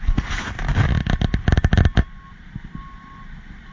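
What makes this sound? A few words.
reversing alarm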